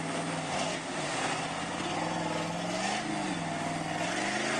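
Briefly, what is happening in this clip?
Lifted Chevrolet pickup's 350 small-block V8 revving up and down again and again as the truck churns through deep mud on tractor tires.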